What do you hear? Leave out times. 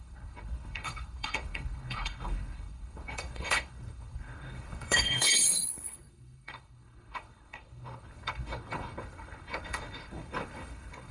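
Steel hand tools clinking and clicking against a motorcycle's front brake caliper bolts as an Allen key, levered with a combination wrench, loosens them.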